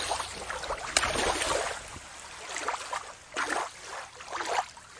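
Water lapping at a river's edge with a low wind rumble on the microphone; about two seconds in the sound changes to a few short, separate bursts of water noise.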